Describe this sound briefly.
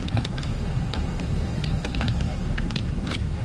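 Hand ratchet clicking in irregular short runs while spark plugs are tightened by hand, over a steady low hum. The ratchet has a lot of backlash, so it is worked in many short strokes.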